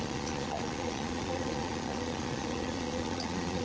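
Steady low hum of a running engine or machine in the background, even throughout, with a couple of faint clicks.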